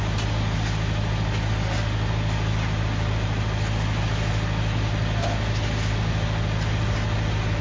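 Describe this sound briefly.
Construction-site machinery heard from across the street: a steady, low engine drone throughout.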